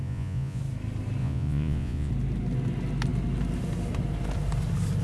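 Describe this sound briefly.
CSX diesel locomotives at the head of a double-stack container train passing.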